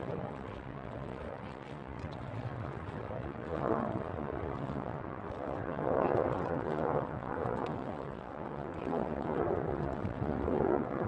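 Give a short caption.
Uneven outdoor rushing noise that swells and fades, like wind buffeting the phone microphone, with no speech.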